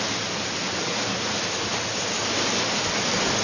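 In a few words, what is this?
rain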